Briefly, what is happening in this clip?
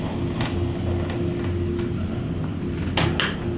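1988 KONE traction elevator heard from inside the car.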